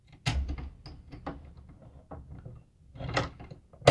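Small, faint clicks and knocks of a bobbin case being fitted back into the bobbin area of a Brother PQ1500SL sewing machine, with the sharpest click near the end.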